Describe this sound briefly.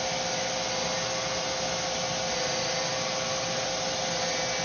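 Syil X7 CNC mill cutting aluminium with an end mill under coolant.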